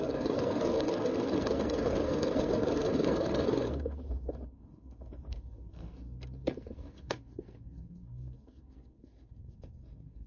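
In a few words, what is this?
sewing machine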